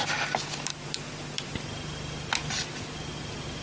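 A few short, sharp clicks over a faint rustle, the loudest about two and a half seconds in.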